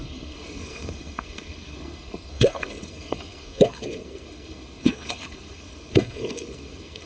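Catfish clonk (vábnička) struck into the water four times, about a second apart, each a short sharp plop. This is the call used to draw wels catfish to the bait.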